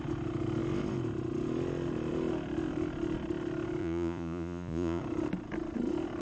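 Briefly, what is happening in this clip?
Dirt bike engine running continuously while the bike is ridden, its revs rising and falling again and again as the throttle is worked.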